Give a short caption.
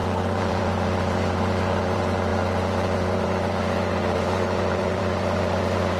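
Heavy diesel engine of earthmoving machinery running steadily under load.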